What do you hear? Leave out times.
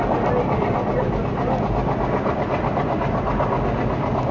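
Passenger train running along the track: steady rumble and clatter of the coach wheels on the rails.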